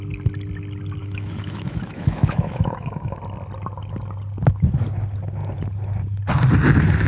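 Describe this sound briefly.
Underwater sound of a garden pond: the steady low hum of the pond pump that feeds the waterfall, heard through the water.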